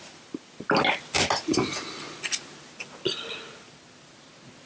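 Crumpled paper towel crinkling and rustling in the hand, a cluster of short crackles from about a second in until about three and a half seconds in.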